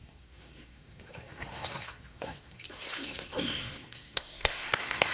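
Water splashing and sloshing in a baptistry as a boy is dipped under and lifted back out, followed by hand claps and applause building near the end.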